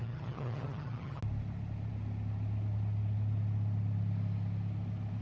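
A narrowboat's diesel engine running steadily with a low hum. It comes in abruptly about one and a half seconds in, after a brief hiss.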